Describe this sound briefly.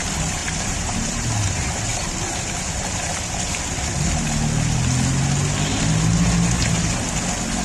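Water pouring steadily from a spout in a stone wall, splashing onto rocks and trickling away along a stone channel.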